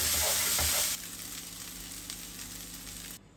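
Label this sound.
frying food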